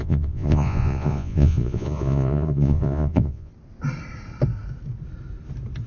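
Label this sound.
blower motor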